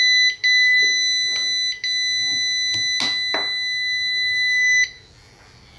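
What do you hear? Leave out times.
Solar inverter's fault beeper sounding a steady high-pitched beep with two short breaks, the warning that no battery is connected.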